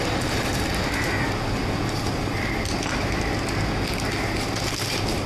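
Scissors snipping open a thin plastic accessory bag, then the plastic crinkling and rustling as hands unwrap a cable from it. One sharp clack about three seconds in is the loudest sound.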